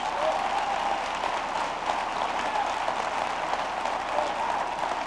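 Audience applauding steadily, with a few voices calling out among the clapping.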